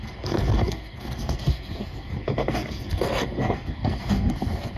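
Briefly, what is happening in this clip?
Kneadable putty eraser rubbed over textured drawing paper: soft, irregular rubbing and scratching strokes.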